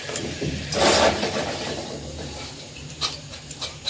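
Crisp fried matri (namak pare) tipped from a wire-mesh skimmer onto a paper-lined plate: a short rustling clatter about half a second in, followed by a few light clicks.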